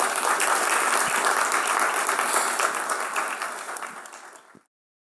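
Audience applauding: dense clapping that thins out and then cuts off abruptly about four and a half seconds in.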